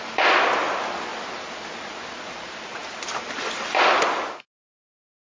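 Two gunshots about three and a half seconds apart, each followed by a long echoing tail over a steady outdoor background; the speaker takes them for someone's target practice.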